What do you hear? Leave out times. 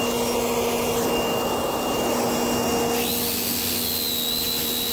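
Electric circular saw with a diamond blade running steadily as it cuts a long groove in asphalt paving, with a vacuum motor running alongside at the cut.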